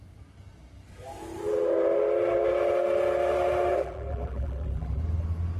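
A steam locomotive's whistle gives one long blast of about three seconds, a chord of several tones, starting about a second in and cutting off sharply; it is a whistle signal given on the turntable. A low rumble carries on after it.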